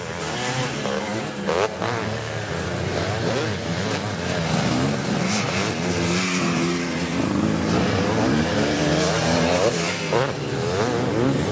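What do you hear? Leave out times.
Motocross bikes racing on a dirt track, their engines rising and falling in pitch as riders open and close the throttle through corners and jumps. More than one engine is heard at times.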